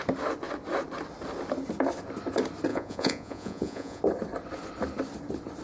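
Air cleaner cover on a Generac engine being worked back into place by hand: irregular rubbing and scraping with many small clicks, and one sharper knock about four seconds in.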